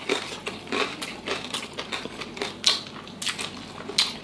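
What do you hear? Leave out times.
Crispy deep-fried pork knuckle (crispy pata) crackling and crunching as the skin is torn apart by hand and chewed: a steady run of sharp crackles.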